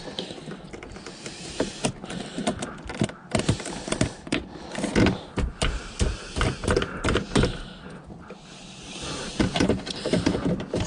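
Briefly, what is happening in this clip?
Plastic interior trim panels being handled and pushed back into a Volvo V70's centre console: irregular rustling with many plastic clicks and knocks, and several sharper snaps as pieces seat.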